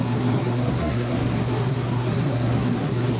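Steady low hum with a faint even hiss, unchanging throughout: background room noise such as a running fan or ventilation.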